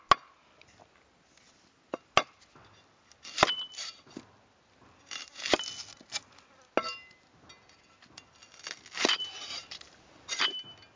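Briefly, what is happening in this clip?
A cleaver chopping chillies and garlic on a round wooden chopping block: scattered single knocks and several quick runs of chops, some with a short high metallic ring from the blade.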